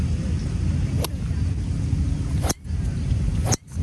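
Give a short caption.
Steady low outdoor rumble on a golf driving range, broken by a few sharp clicks of golf shots being struck.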